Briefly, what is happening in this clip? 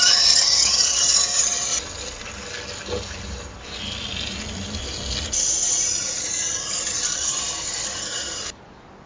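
Steel kitchen-knife blade being ground against a rotating water-fed grinding wheel: a loud rasping scrape in several short passes that start and stop abruptly, some with a faint steady high whine. Before the grinding begins there is only a faint trickle of water.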